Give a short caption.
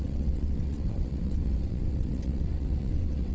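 Steady low rumble of jet engines and airflow heard inside an airliner's cabin as it descends on approach to land.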